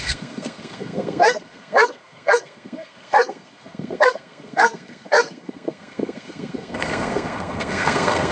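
A yellow Labrador gives seven short, high yips at a dolphin, roughly one every two-thirds of a second. About six and a half seconds in, a steady rush of wind and water from a moving boat takes over.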